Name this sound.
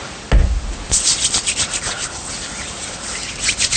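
hands rubbing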